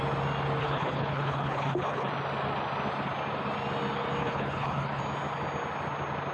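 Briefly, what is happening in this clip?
Distant whine of an E-Flite RV-7 RC airplane's brushless electric motor and propeller in flight, its pitch wavering slowly over a steady hiss.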